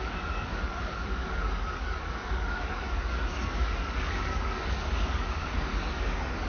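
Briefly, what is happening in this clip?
Mixed freight train of container and tank-container wagons rolling past: a steady, continuous rumble of wheels on rail. A faint high squeal runs through it and slowly drops in pitch.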